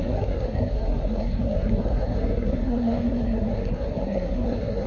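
Wind rumbling on the microphone of a head-mounted camera over open water, with a steady low hum underneath.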